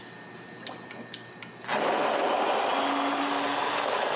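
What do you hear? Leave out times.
A few light clicks and knocks.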